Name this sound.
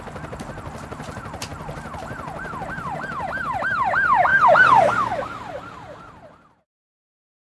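siren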